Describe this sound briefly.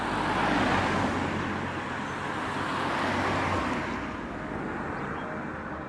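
Cars passing on a road close by, one after another.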